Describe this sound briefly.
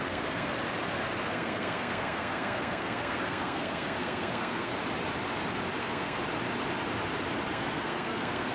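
Steady rush of a waterfall pouring into its plunge pool.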